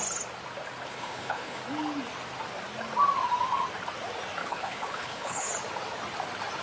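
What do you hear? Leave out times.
Zebra doves (perkutut) calling.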